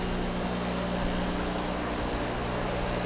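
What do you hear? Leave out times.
Steady mechanical hum and rush of aquarium filtration equipment (air pumps and filters) running, a constant drone with a low electrical hum under it.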